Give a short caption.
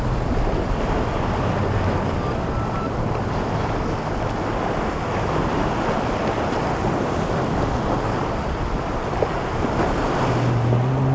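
Wind buffeting the microphone over the steady wash of surf and waves in an inlet, with the faint drone of boat engines.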